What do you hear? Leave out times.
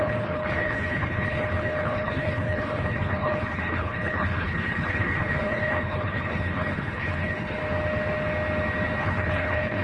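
Tugboat's diesel engine running steadily under load while towing a barge: a deep rumble with a steady whine over it.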